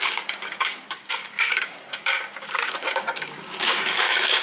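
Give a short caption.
Hands handling a 3D-printed PLA drawer while fitting a flat flex micro SD extension cable and its connector into it.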